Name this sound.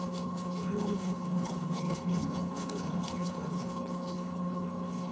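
faucet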